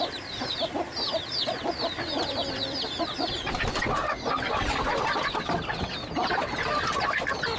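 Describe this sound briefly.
Chickens clucking and squawking.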